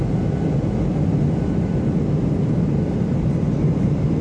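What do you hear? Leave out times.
Steady low rumble of a jet airliner's turbofan engines and airflow, heard from inside the cabin during the descent to landing.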